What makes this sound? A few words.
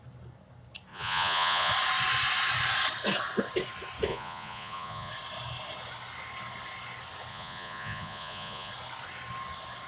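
hair dryer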